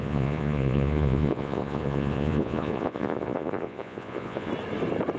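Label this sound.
engine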